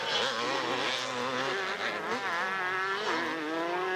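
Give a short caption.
Two-stroke motocross motorcycle engines revving hard, their pitch rising and falling quickly as the throttle is worked.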